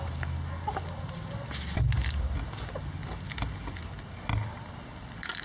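A few sharp knocks and thumps, the loudest about one and a half seconds in and two smaller ones near the end, over a low rumble; no crowing.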